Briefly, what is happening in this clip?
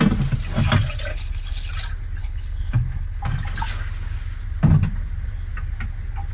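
Cookware knocking and clattering, a lid and pots set down.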